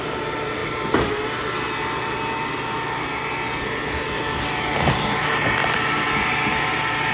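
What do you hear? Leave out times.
Robot vacuum cleaner running across a hardwood floor: a steady motor whir, with a few light knocks along the way.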